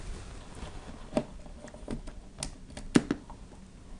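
A few faint, scattered clicks and taps from hands working the prop's wiring and power, about a second apart, over a quiet room.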